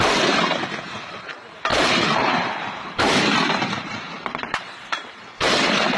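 Gunfire from a tripod-mounted machine gun: four loud reports about 1.3 to 2.4 seconds apart, each with a long echoing tail, and a few light clicks just after the middle.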